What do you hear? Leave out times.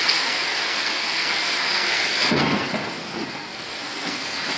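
Heavy rain pouring steadily onto a paved courtyard and running off roof edges, a constant loud hiss.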